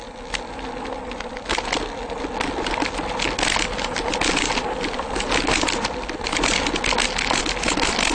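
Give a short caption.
Mountain bike rolling over a dirt trail: continuous tyre and drivetrain noise with frequent rattles and clatters from the bike as it goes over bumps.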